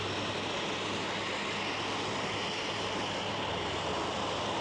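Boeing 737-800's twin CFM56-7B turbofan engines at taxi power as the airliner taxis in: a loud, steady jet rush with a hiss high up and a low hum underneath.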